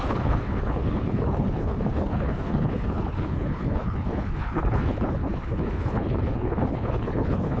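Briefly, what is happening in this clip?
Wind buffeting the microphone of a bike-mounted camera at racing speed, a steady loud rumble.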